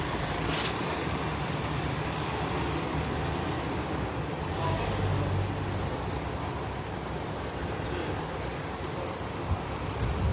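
Cricket trilling, a high, rapid, even pulsing that cuts off abruptly near the end, over a faint low background rumble.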